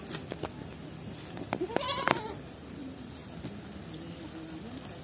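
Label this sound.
animal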